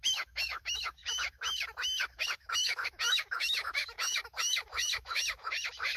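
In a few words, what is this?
chukar partridge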